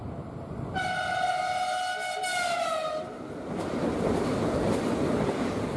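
Renfe Class 449 electric multiple unit sounding one long horn blast that dips in pitch near its end, then rushing past at speed with wheels clattering over the rail joints.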